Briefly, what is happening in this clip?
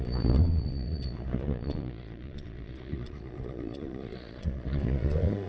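50cc scooter engine running under way with wind noise over the microphone.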